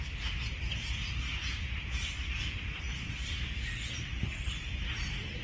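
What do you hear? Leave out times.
A large flock of birds calling together: many short, overlapping chirps and squeaks over a steady low rumble.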